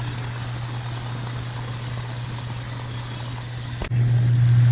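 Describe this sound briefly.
Metal lathe running, drilling into a metal workpiece with a large twist drill.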